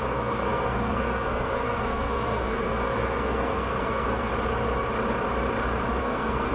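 Martin lathe running steadily at 1500 RPM, a constant machine drone, while a carbide insert takes a turning cut on a small part held in a 5C collet.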